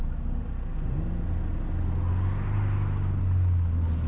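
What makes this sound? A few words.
car exhaust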